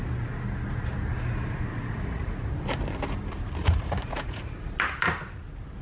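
Chef's knife scoring the skin of a pomegranate with small taps and scrapes. About four and a half seconds in, the knife is set down on the cutting board with two sharp clacks.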